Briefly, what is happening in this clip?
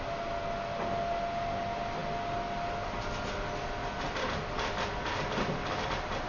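JR East 719 series electric multiple unit under way: steady rolling rumble of the wheels on the rails, with a faint whine that rises slowly in pitch.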